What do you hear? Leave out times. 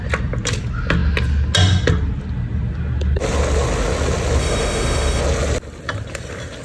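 A run of cooking sounds: tongs clattering on sliced bamboo shoots in a plastic colander.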